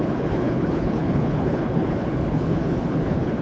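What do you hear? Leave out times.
Subway train running through an underground station.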